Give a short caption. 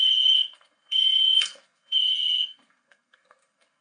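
Fire alarm horn strobes, a System Sensor Classic and a Gentex Commander 3, sounding the temporal Code 3 evacuation pattern.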